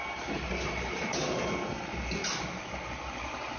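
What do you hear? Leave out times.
Mack front-loader recycling truck with a McNeilus body working its hydraulic lift arms. The diesel engine revs up with a steady hydraulic whine while a dumpster is raised over the cab and emptied.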